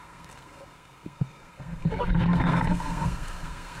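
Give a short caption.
Water lapping and washing around a small outrigger boat, with wind rumbling on the microphone.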